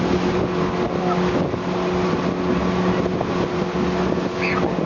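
Pontoon boat's motor running steadily under way, a constant hum with wind rushing over the microphone.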